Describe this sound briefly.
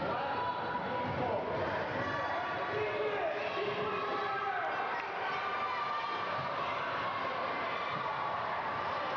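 Crowd of spectators talking and calling out in an echoing gym during a youth basketball game, with a basketball bouncing on the hardwood floor.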